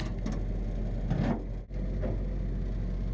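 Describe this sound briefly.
1946 Willys CJ2A's four-cylinder Go-Devil flathead engine running as the jeep drives, its low drone stepping up and down in pitch several times. It is broken by a few abrupt cuts.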